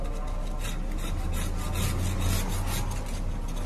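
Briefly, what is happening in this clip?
Cloth-gloved fingers rubbing and scraping over a Realme C3's metal mid-frame.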